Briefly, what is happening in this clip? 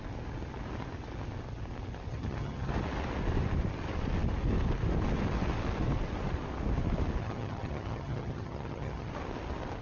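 Heavy rain falling and splashing on the street, a steady hiss.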